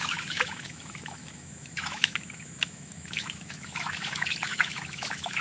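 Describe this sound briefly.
Feet and hands sloshing and squelching through shallow, muddy water: irregular splashes and wet crackles that come in clusters, in pursuit of fish caught by hand.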